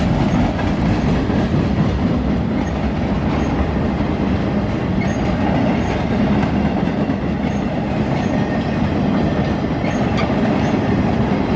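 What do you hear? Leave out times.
Freight train rolling steadily past, its cars' wheels clicking over the rail joints with a continuous loud rolling noise.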